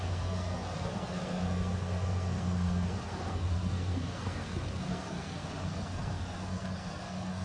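Tracked rice combine harvester running while cutting and threshing a standing rice crop: a steady low engine hum over an even wash of machinery noise.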